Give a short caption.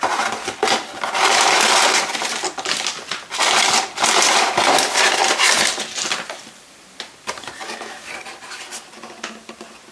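Plastic gum pouches crinkling and rustling as they are pulled out of a cardboard box and dropped onto a pile, with the cardboard being handled.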